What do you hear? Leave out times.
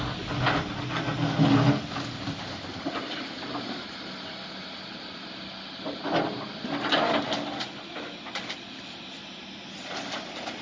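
Heavy demolition machinery running steadily, with scattered knocks and clatter of debris being moved.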